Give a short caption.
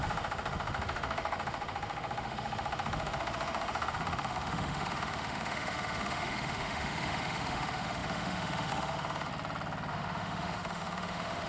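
Chinese 10 horsepower air-cooled single-cylinder diesel on a Sears Suburban ST16 garden tractor, running steadily with a hard, rapid diesel knock as the tractor is driven. The engine is kept below full speed because it is still being broken in.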